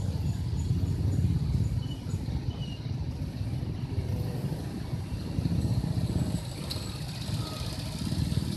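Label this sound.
level crossing alarm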